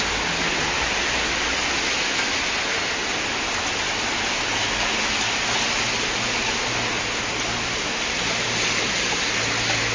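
Steady hiss of rain falling on a wet street and pavement.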